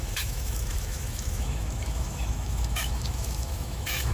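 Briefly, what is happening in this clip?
Water from a garden hose spraying and pattering onto leafy plants and soil, a steady hiss with a low rumble beneath it. Sharp clicks come at irregular moments all through it.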